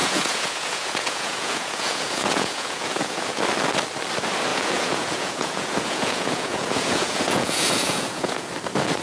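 Subbuteo table-football figures being flicked by hand on the cloth pitch: a few short, soft clicks spread across the stretch, over the low background hum of the hall.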